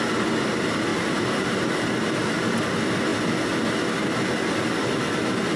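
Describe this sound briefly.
Hair dryer blowing air into a homemade oil burner, a steady whirring roar with the burner running.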